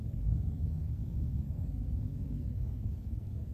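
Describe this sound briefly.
Steady low rumble of street traffic.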